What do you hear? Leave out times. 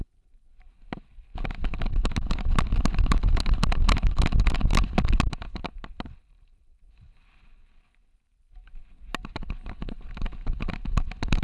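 Wind buffeting and a rapid run of knocks and rubbing from an action camera strapped to a running French Bulldog's harness, jolted by the dog's stride.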